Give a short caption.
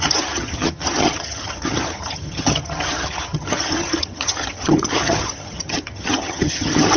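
Wet cement slurry squelching and sloshing as rubber-gloved hands knead and soak old cloth in a plastic bucket, with a few sharp clicks along the way.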